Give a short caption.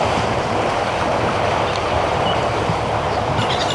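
A herd of African elephants wading and swimming through a waterhole, a steady churning and sloshing of water.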